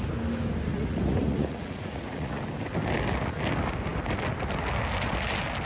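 Jet ski engines running on open water, with wind buffeting the microphone and water spraying. A steady engine tone fades out about one and a half seconds in, leaving a loud rush of wind and spray with hissing gusts.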